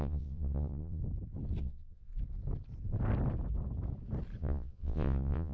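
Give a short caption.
Strong wind buffeting the action camera's microphone in a loud low rumble, with irregular crunching boot steps in snow.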